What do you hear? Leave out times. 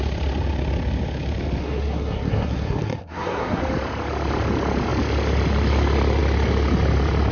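Light single-engine propeller airplane taxiing, its piston engine running steadily under a strong low rumble.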